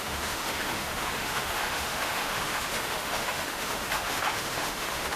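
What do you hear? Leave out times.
Steady rain: an even hiss with many separate drop impacts.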